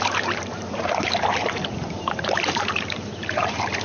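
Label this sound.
kayak paddle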